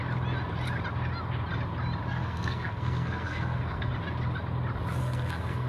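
Diesel engine of a 1920s CPH 'Tin Hare' railmotor idling at a standstill, a steady low pulsing throb with a faint steady whine, and short high chirps scattered over it.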